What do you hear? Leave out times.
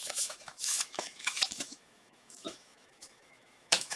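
Panini Obsidian soccer trading cards being slid and flipped through by hand.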